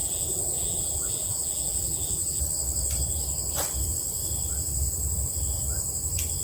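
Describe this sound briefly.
Steady high-pitched drone of insects, running unbroken throughout.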